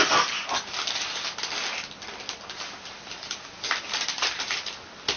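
Newspaper on the floor crinkling and rustling in short, irregular bursts as a crawling baby and a large python shift on it, with a sharp knock near the end.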